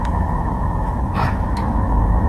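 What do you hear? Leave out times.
Small live-steam model locomotive running on its track.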